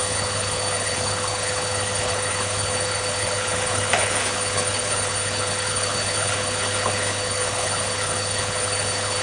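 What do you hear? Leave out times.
Numatic Hetty cylinder vacuum cleaner running steadily.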